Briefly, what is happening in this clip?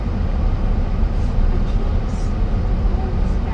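Loud, steady low rumble of a car in motion as heard inside the cabin, with faint muffled voices.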